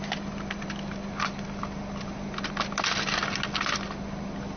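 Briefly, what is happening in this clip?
A car tyre rolling over and crushing plastic toys and dry penne pasta, loud crunching and cracking of plastic.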